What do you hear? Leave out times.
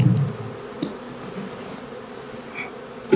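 Honeybees buzzing around opened hive boxes: a steady hum, with scattered light knocks and clicks as wooden hive frames are handled.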